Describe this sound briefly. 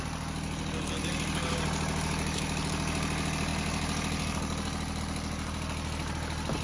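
Small three-cylinder diesel engine of an Iseki SG173 ride-on mower idling steadily.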